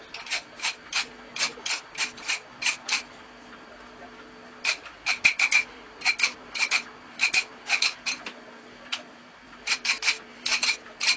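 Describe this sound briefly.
Hand file scraping back and forth on a small metal ring from a three-jaw lathe chuck.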